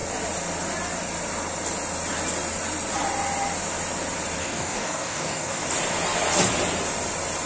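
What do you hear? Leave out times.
Richpeace single-head quilting machine running with a steady mechanical hum.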